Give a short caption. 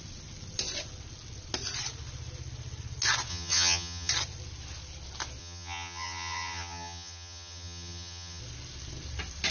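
Metal spatula scraping and clinking against a wok as fried tofu and pork are stirred, in irregular sharp clicks, over a faint steady sizzle from the pan.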